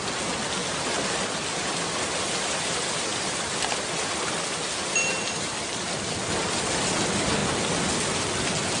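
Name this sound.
rain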